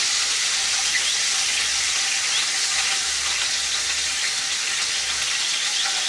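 Bitter gourd (karela) pieces sautéing in hot oil in a non-stick frying pan: a steady sizzling hiss with faint scattered crackles.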